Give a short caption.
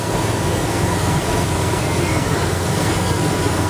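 Motorboat under way at speed: the engine runs steadily under a constant rush of wind and water.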